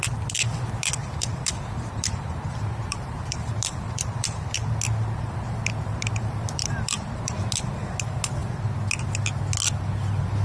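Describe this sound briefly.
Balisong (butterfly knife) being flipped, its handles clacking in sharp, irregular clicks, often in quick pairs or clusters, over a low rumble.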